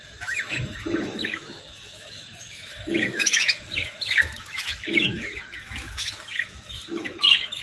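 Hagoromo budgerigars chirping and chattering in quick, short notes, busier and louder in the second half.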